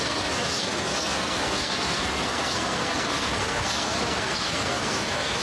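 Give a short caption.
Steady rush of muddy floodwater running across a road, with small birds chirping now and then.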